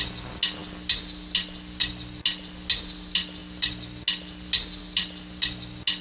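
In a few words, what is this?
click track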